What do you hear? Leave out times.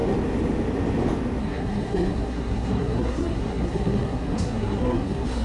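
Taiwan Railways EMU800 electric multiple unit heard from inside the passenger car while running at speed: a steady rumble of wheels on rail, with a few sharp clicks now and then.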